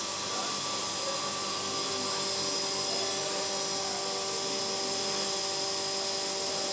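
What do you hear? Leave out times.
3 hp electric grain-breaking machine running steadily while it grinds rice grain fed from its hopper: a constant grinding hiss with several steady motor tones held through it.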